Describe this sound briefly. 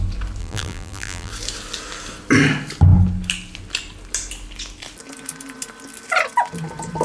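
Close-up eating sounds: hands squishing rice into mutton curry, chewing and lip smacking, with many small wet clicks and a couple of louder smacks.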